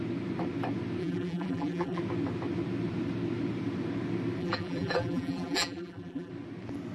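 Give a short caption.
Metal planing machine running with a steady low drone while cutting a lathe bed.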